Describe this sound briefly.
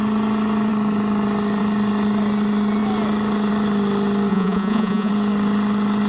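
Lifted Ford Super Duty mud truck's diesel engine held at high revs under load as it churns through deep mud.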